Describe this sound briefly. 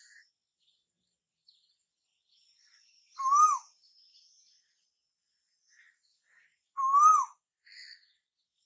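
Asian koel calling.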